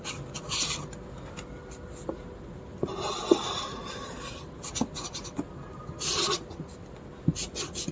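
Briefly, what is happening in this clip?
Black felt-tip marker scratching across paper in short, irregular strokes as it outlines a paper cut-out on a paper-covered box. Two soft knocks are heard.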